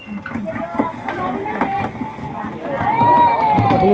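Background chatter of several people talking, with one voice calling out in a long, drawn-out tone about three seconds in.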